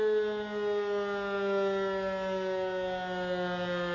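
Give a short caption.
DS977 electromechanical civil-defence siren sounding the steady tone of a monthly test.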